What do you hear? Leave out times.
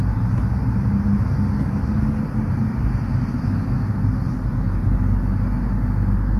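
Steady low background hum with a faint steady tone in it, with no clear events.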